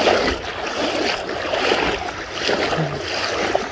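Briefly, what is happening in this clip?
Legs wading through knee-deep floodwater.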